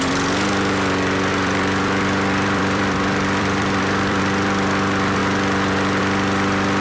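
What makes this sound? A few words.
lawn mower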